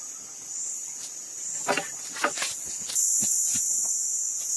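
Forest insects droning steadily at a high pitch, louder from about three seconds in. Two sharp knocks about half a second apart near the middle, with a few fainter clicks.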